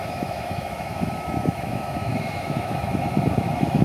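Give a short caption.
Airbus airliner's jet engines running with a steady whine over an uneven low rumble as the plane rolls slowly along the runway.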